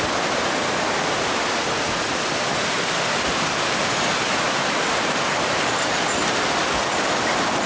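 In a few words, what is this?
river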